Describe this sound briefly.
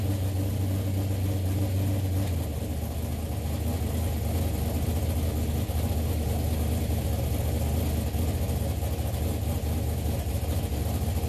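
Race car engine accelerating hard.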